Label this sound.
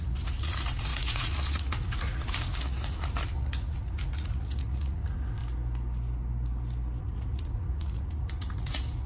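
plastic wrapper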